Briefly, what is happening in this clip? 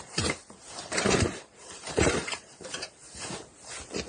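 Digging by hand in gravelly soil: irregular crunching scrapes of dirt and stones being worked loose.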